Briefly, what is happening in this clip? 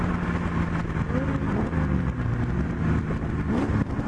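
A race-prepared MGB's 330 bhp Rover V8 heard from on board under hard acceleration.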